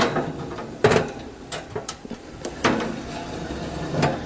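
Stainless steel roasting pan being slid into an oven: a series of metal knocks and scrapes from the pan, the oven rack and the door, about six in all. The loudest come right at the start and about a second in.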